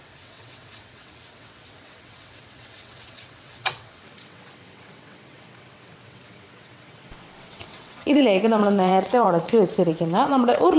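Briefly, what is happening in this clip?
Wooden spatula stirring and scraping crushed chicken and onion masala around a non-stick pan, faint, with scattered light ticks and a low frying sizzle.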